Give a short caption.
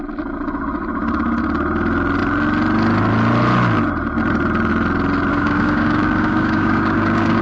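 Motorcycle engine pulling away from low speed.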